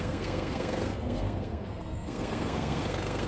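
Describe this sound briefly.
Interior sound of a Scania N94UB OmniCity bus on the move: its diesel engine and drivetrain run continuously, rising and falling in pitch with speed, over road and body noise.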